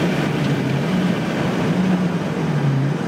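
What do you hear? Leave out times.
Onboard sound of a vehicle engine under hard driving.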